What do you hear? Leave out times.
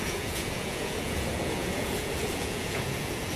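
Wagons of a long intermodal freight train, pocket and container wagons, rolling past close by: a steady, loud rumble of steel wheels on the rails.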